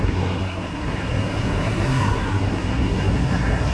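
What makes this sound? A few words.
vehicle traffic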